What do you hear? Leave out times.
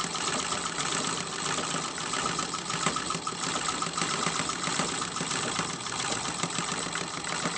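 Sewing machine running steadily as it stitches through a quilt in free-motion quilting.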